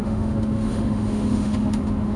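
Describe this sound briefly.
Car running, heard from inside the cabin: a steady low rumble with a steady hum, and a few faint ticks.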